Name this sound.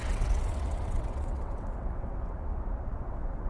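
electric knife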